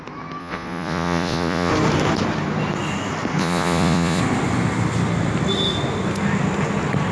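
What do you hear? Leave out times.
Steady background road-traffic noise, with a few sharp knocks.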